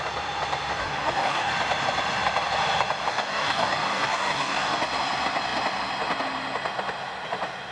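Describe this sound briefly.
A two-car JR East KiHa 100 series diesel railcar passing.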